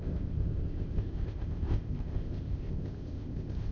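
A 1927 tram car running along its street tracks, heard from inside the car: a very loud, steady rumble with a few light knocks.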